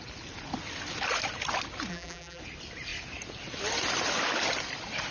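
Hands splashing and sloshing in shallow muddy water among water hyacinth while groping for catfish, in two short bursts; the second, about four seconds in, is the louder and longer.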